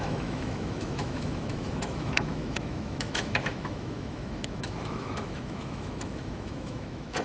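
Scattered light clicks and taps, irregular and close together in places, as a CD is handled and put into a disc player in an equipment rack, over a faint steady hiss.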